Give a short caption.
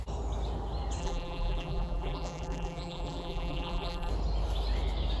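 Woodland ambience: small birds chirping and calling on and off over a steady low background hum.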